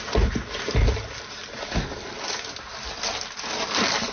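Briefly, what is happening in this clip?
Plastic wrapping and paper crinkling and rustling as a rolled diamond painting canvas is handled and unrolled.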